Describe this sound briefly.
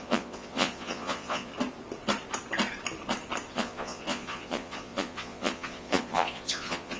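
Close-miked mouth sounds of eating rice in beef-rib soup with kimchi.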